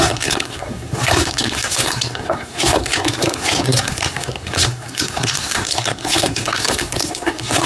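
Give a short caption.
Hands squeezing and kneading a glossy silver slime with white foam beads worked into it: a dense, irregular run of wet squelches, clicks and small pops.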